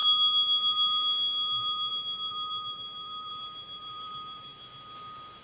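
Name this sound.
bell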